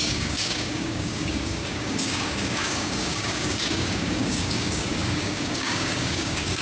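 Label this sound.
knocks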